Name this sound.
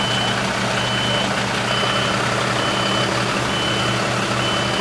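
reversing alarm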